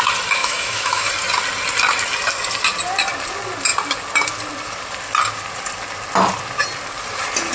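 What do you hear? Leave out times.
Onions and a fresh garlic-chilli-ginger-tomato paste sizzling in hot mustard oil in a wok.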